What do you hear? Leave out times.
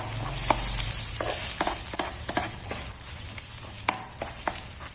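Egg sizzling in hot oil in a nonstick frying pan while a wooden spatula scrapes and taps against the pan, breaking it up into scrambled egg.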